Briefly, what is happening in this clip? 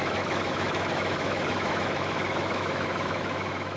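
Heavy truck engine running steadily at a deep rumble.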